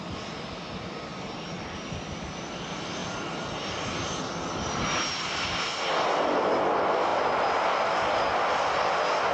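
The twin PT6A turboprop engines of a de Havilland Canada DHC-6 Twin Otter running as it taxis, with a high turbine whine over the propeller noise. The sound grows louder and jumps sharply about five and a half seconds in as the aircraft turns nose-on.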